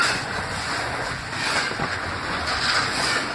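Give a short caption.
Canadian Pacific train cars rolling directly over a camera set between the rails: a loud, steady rumble and rattle of wheels and undercarriage overhead.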